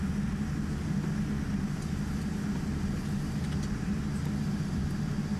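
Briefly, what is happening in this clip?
Boeing 787 cabin noise: the jet engines and airflow make a loud, steady, deep rumble with no change in pitch or level.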